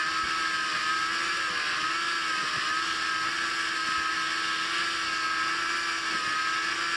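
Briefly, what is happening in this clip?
Yamaha Apex RTX snowmobile's four-stroke four-cylinder engine running at a steady cruise, its note wavering slightly up and down.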